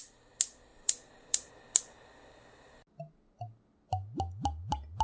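Gas stove burner igniter clicking five times, about two clicks a second, over a steady hiss of gas, which cuts off about two and a half seconds in. About three and a half seconds in comes a quick run of short rising bloops, about four a second.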